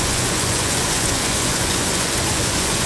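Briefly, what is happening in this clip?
Steady rushing of falling water: an even, unbroken hiss with no rises or pauses.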